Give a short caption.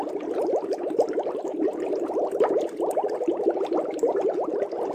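Aquarium air bubbles: water bubbling in a dense, steady stream, with a constant patter of small pops.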